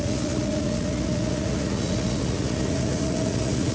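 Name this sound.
freight train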